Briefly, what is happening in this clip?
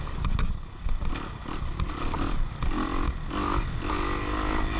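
Kawasaki KX250F motocross bike engine heard from on board, revving up and down hard through the gears.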